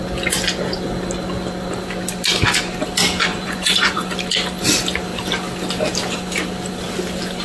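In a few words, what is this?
eating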